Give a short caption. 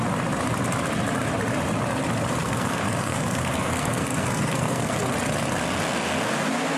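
A drag car's engine running loud at the starting line.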